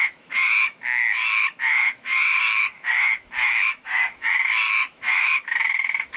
VGR; Frosch im Wassergraben - Gomera; VGR; Feld
Froschkonzert im Wassergraben